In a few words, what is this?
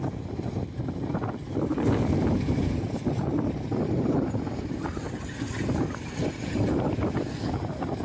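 combine harvester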